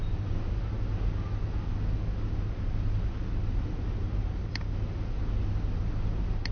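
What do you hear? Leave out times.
Steady low rumble of background noise on the microphone.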